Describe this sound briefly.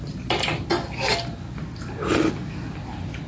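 Mouth sounds of a man eating from a spoon: short bursts of chewing, slurping and breathing through the nose, irregularly spaced.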